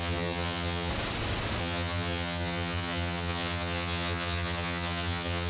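A steady, even rushing noise, full and unbroken across high and low pitches, with a brief low bump about two and a half seconds in; it cuts off abruptly at the very end.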